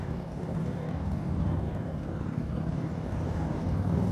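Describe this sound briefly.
Yamaha FJR1300 sport-touring motorcycle cruising at a slow, steady group-ride pace: a continuous low engine drone with road and wind noise on the bike-mounted microphone.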